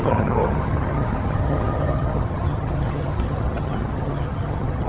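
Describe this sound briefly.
Outdoor ambience.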